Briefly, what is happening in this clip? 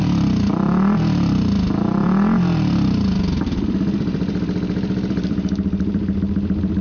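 Yamaha WR155R single-cylinder engine through an aftermarket exhaust with its silencer insert fitted (silent mode), revved in a few quick throttle blips that rise and fall.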